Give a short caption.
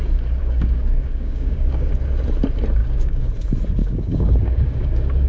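Off-road vehicle driving a rough dirt trail: a steady low rumble of engine and tyres, with scattered knocks and rattles from the bumpy ground.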